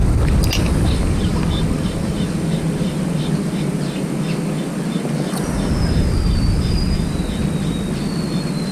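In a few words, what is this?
outdoor ambience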